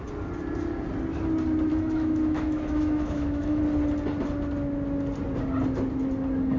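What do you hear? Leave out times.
Onboard running sound of a Sotetsu New 7000 series electric train with a Hitachi early GTO-VVVF inverter: the inverter's tones slide slowly down in pitch as the train slows, over a steady wheel and rail rumble with frequent clicks from rail joints.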